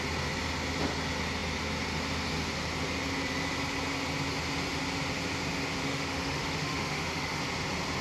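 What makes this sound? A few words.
excavator engine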